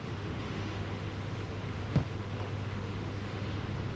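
Salt and pepper being shaken from shakers over raw chopped vegetables in a pan: a soft sound under a steady hum and hiss, with one sharp click about two seconds in.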